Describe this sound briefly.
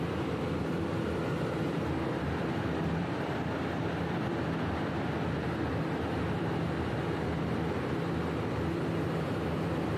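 Humidification plant's air system running around a rotary drum air filter: a steady, loud drone of rushing air and machinery with a constant low hum.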